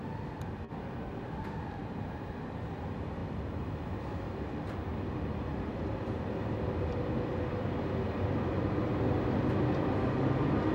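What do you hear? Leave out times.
A TGV high-speed train drawing near.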